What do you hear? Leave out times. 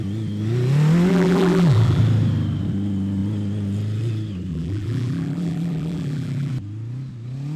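1000cc trophy kart engine revving hard and falling back again and again, about a dozen times, as the kart is driven in donuts and slides.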